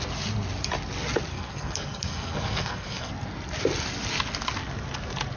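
Handling noise from a plastic portable air compressor being turned over in the hands: a handful of scattered clicks and taps, the sharpest about four seconds in, over a steady low background hum.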